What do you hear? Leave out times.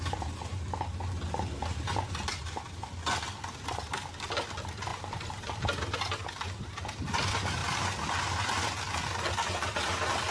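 Hooves of a pair of carriage horses clip-clopping along the road, over a steady low rumble of the horse-drawn carriage rolling.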